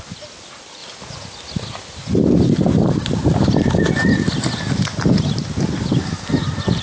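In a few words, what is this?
horse hooves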